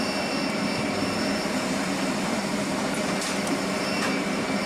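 A steady blowing whir from a shop machine, with a few light metal clicks as a pick works at springs inside a differential locker.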